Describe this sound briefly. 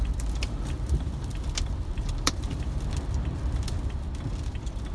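Tornado winds buffeting a car, heard from inside the cabin as a steady low rumble. Scattered sharp ticks of rain and flying debris strike the windshield and body.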